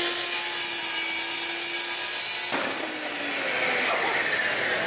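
Bosch REAXX table saw running and cutting into a wooden board. About two and a half seconds in, one sharp bang as the flesh-sensing safety system fires and drops the spinning blade below the table, tripped by a hot dog held in place of a finger. The motor's pitch then falls as it winds down.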